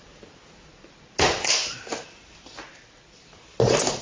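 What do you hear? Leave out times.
Plastic strapping and packing tape on a large cardboard box being cut and pulled loose: irregular crackling, scraping handling sounds with a few sharp snaps.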